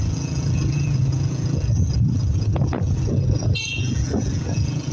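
Honda CG 125's single-cylinder four-stroke engine running steadily under way, with a short high-pitched vehicle horn beep a little under four seconds in.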